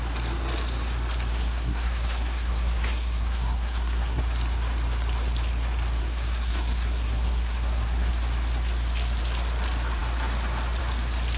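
Steady rain falling outside, an even hiss with scattered drops ticking, over a steady low hum.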